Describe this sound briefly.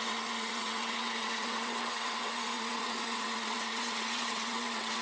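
Truck-mounted borewell drilling rig running steadily while drilling: a constant engine and compressor hum over a rushing hiss of air.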